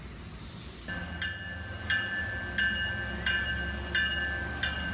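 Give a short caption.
Passenger trains moving through stations: an MBTA commuter train's steady rumble with a thin high whine.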